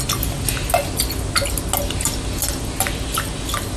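Angostura bitters being dashed from the bottle's dasher top into a glass carafe of juice: a quick, irregular series of faint ticks and drips, roughly two to four a second, as each dash is shaken out and lands.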